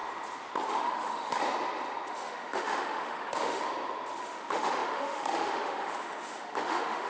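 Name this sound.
tennis racket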